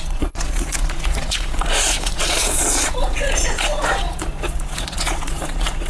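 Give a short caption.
Close-miked eating sounds: the crisp skin and meat of a roast poultry leg crackling and tearing as plastic-gloved hands pull it apart, with biting and chewing in between.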